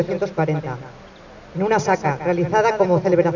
Burjasot, Valencia, España - Acto por la República
Acto por la República